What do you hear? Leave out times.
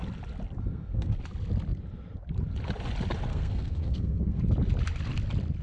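Strong gusty wind buffeting the microphone, a dense low rumble that rises and falls.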